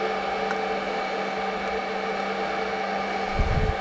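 A steady mechanical hum runs throughout, with a light tick about a second in and a few soft bumps of handling near the end.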